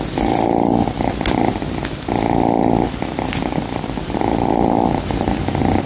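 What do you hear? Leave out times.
Domestic cat purring softly.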